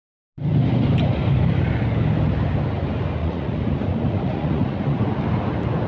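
Steady city road traffic noise with wind buffeting the microphone, starting abruptly about half a second in; a low engine hum is strongest in the first two seconds.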